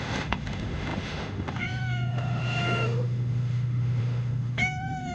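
Stray cats meowing: two long meows, the first about one and a half seconds in and lasting over a second, the second near the end falling slightly in pitch. A low steady hum runs underneath.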